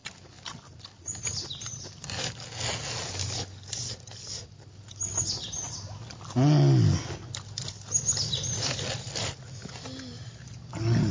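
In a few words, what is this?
bird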